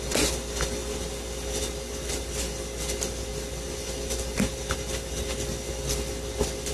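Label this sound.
hair tie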